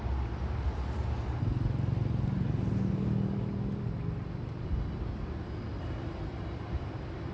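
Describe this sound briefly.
Steady road traffic noise: vehicles running and passing.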